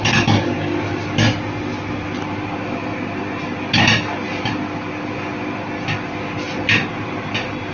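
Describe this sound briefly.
Popcorn kernels popping one at a time in a lidded bowl inside a running microwave oven.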